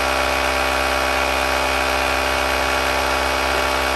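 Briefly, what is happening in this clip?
AUTOOMMO cordless tire inflator's small electric compressor running at a steady pitch, pumping up a flat motorcycle front tire while the pressure climbs.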